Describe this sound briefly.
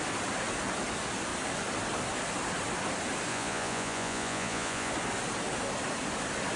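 Waterfall plunging into a pool: a loud, steady rush of falling water.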